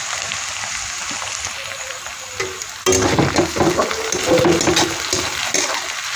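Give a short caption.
Pigeon meat frying in hot oil in a metal kadai: a steady sizzle, with a spoon scraping and knocking against the pan as it is stirred.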